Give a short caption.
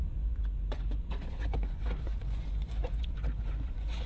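A steady low rumble under scattered light clicks and crinkles of plastic packaging, as packs of replacement light bulbs are handled.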